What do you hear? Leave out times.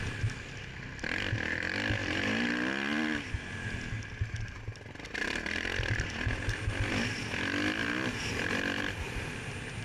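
Motocross dirt bike engine revving hard under the rider, its pitch climbing and falling again and again through the gears, with a few short dips where the throttle is shut off before corners.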